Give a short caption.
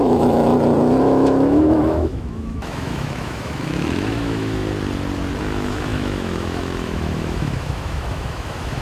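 Rally vehicle engine revving hard, its pitch swinging up and down.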